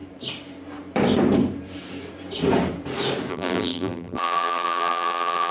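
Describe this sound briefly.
Track saw running and cutting wooden boards on its guide rail.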